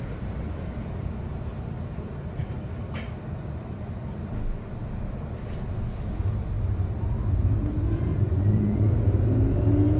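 Inside a Škoda Artic light-rail tram: a low steady rumble with a couple of brief clicks while it stands at a stop. About two-thirds of the way in, the electric traction motors start a rising whine and the sound grows louder as the tram pulls away and gathers speed.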